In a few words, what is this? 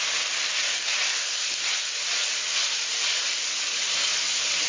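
frying food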